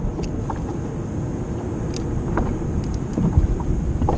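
Wind buffeting the microphone and water against a kayak's hull, a steady low rumble, with scattered small clicks and taps from the fishing rod and tackle being handled.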